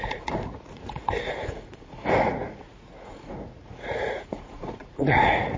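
A person's heavy breathing close to the microphone: several loud, irregular breaths about a second apart, the deepest about two seconds in and near the end, the panting of someone worn out.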